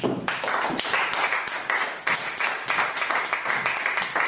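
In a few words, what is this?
audience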